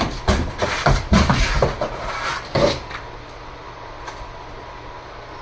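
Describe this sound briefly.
A cat's paws scrabbling and thumping against the inside wall of a cardboard box as it leaps at a laser dot, in two bursts.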